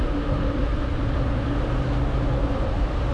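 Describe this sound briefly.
Steady wind rush and tyre rolling noise on a bicycle-mounted GoPro riding along a paved path, strongest in the low rumble.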